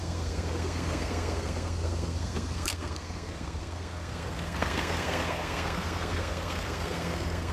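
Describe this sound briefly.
Seawater washing and trickling over shoreline rocks over a steady low hum.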